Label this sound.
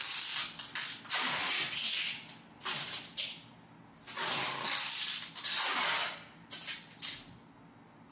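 packing tape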